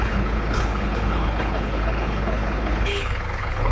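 A JCB backhoe loader's diesel engine running steadily under load as the backhoe digs. A brief high-pitched sound comes about three seconds in, and the engine grows a little louder near the end.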